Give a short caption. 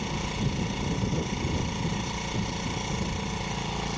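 Engine of a 9 HP agri-cart power weeder running, with rapid low pulsing.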